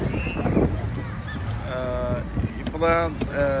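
Steady low rumble of wind on the microphone aboard a moving cruise boat, with a person's voice in the second half.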